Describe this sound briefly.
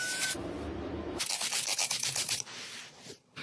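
Cleaning of rubber car floor liners in short, abruptly cut pieces.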